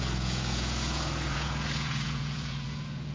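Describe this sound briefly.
F4U Corsair's Pratt & Whitney R-2800 radial engine at take-off power as the fighter runs past down the runway. The engine's pitch drops as it goes by, and the sound slowly fades after the pass.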